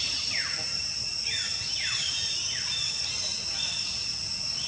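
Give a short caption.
Forest ambience: insects keep up a steady high-pitched drone, with many short chirps that fall in pitch scattered throughout.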